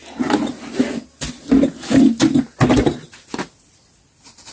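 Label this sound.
bucket scraping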